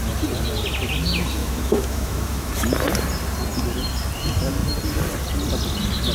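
Outdoor waterside ambience: a steady low rumble with short bird chirps now and then, and two short knocks, one about one and a half seconds in and another about a second later.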